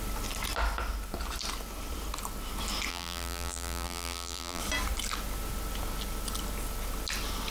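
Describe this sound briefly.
Close-miked chewing of a mouthful of corned beef hash, with scattered short wet mouth clicks and the taps of a wooden spoon on a plate.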